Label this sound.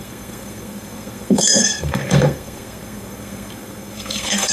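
pouring coffee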